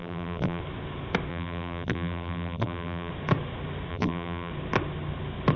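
A pulsar's radio signal played as sound: steady static hiss with a sharp click repeating at an even pace, about three every two seconds, like someone persistently knocking.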